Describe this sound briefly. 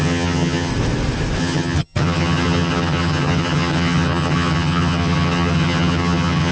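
Engine and road noise of a moving vehicle, heard from inside it: a steady low hum with tyre and wind noise.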